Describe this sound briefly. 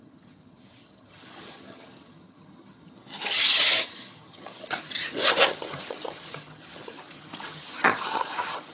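A run of short handling noises (rustles, light knocks and a zipper) as a small pouch is slipped into a zippered leather shoulder bag.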